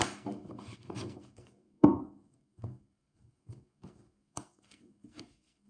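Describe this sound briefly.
A deck of tarot cards being shuffled by hand.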